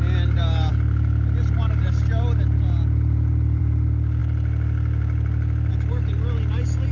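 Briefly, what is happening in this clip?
Yamaha turbo snowmobile engine idling steadily at an even, unchanging pitch.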